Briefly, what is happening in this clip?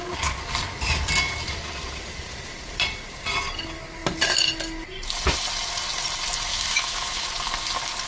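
Cornflake-coated idli pieces deep-frying in hot oil in a cast-iron pan, a steady sizzle throughout.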